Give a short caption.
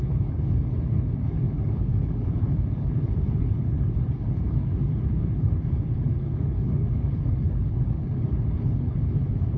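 Jet airliner cabin noise during the climb after takeoff: the engines and the rushing air make a loud, steady, low rumble, heard from inside the cabin by a window over the wing.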